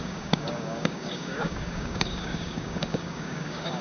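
Roundnet (Spikeball) rally: a few sharp slaps of the small rubber ball off players' hands and the trampoline net, the loudest about two seconds in, over faint voices.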